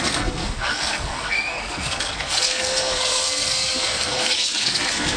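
2400kv brushless motor of a Losi SC10 4x4 radio-control short-course truck on 4S LiPo, whining up and down in pitch with the throttle, over the hiss of its tyres spinning through snow.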